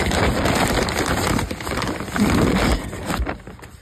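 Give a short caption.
Plastic mailer bag crinkling and rustling as it is handled and opened.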